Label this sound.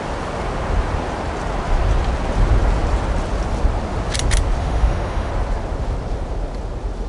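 wind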